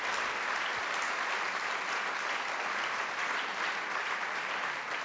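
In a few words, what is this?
applause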